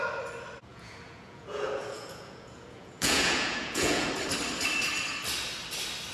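A 65 lb barbell clean: about three seconds in, a loud thud as the lifter drops into the squat catch, her feet hitting the platform and the bar landing in the front rack. It is followed by several smaller knocks and a ringing rattle from the bar and bumper plates as she stands up.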